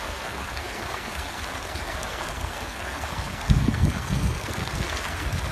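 Water rushing and splashing along the hull of a moving canoe and around its homemade float stabilizers, a steady hiss. Brief low buffeting on the microphone about three and a half seconds in.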